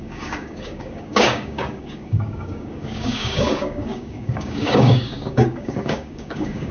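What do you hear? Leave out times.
Handling noises of a wooden chopping board and a microwave oven being moved on a kitchen counter: scattered knocks and clatters.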